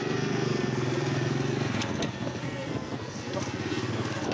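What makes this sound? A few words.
motorcycle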